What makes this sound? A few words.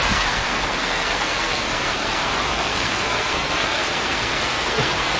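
creek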